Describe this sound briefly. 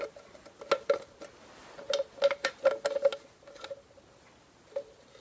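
Metal oil-bath air cleaner bowl of a Massey Ferguson 35 being handled at its housing: clusters of small metallic scrapes and clicks, with a held note under some of them.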